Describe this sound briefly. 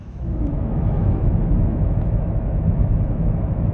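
Steady engine and road rumble of a car driving, heard from inside the cabin.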